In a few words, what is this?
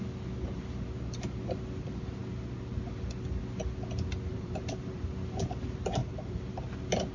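engine parts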